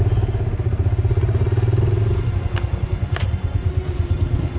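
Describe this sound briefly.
Motorcycle engine idling with a steady rapid chug.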